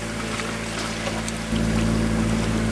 Rifles. Mentawai islands (West Sumatra. Indonesia)
The sea hitting the boat.
we must wait ... no waves